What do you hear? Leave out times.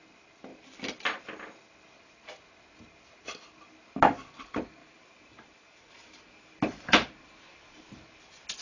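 Small metal hardware and wooden strips being handled and set down on a wooden workbench: irregular clicks, clinks and knocks.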